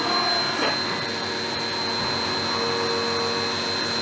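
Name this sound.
milling machine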